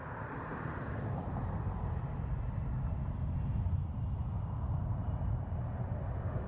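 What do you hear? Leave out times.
A CRJ regional jet's rear-mounted turbofans running at high power on the runway, a steady jet roar.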